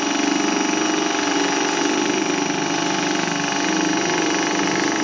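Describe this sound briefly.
Parkside PHD 170 C2 2400 W electric pressure washer running steadily under load, with the rotary surface cleaner spraying water onto a deck.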